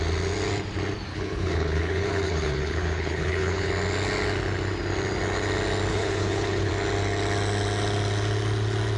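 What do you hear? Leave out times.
Case farm stock tractor's diesel engine running flat out under heavy load while pulling a weight-transfer sled.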